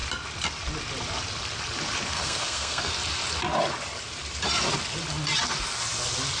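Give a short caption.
Chicken puchero being stirred in a sizzling pot as red bell pepper goes in: a utensil scrapes and knocks against the pot again and again over a steady sizzle.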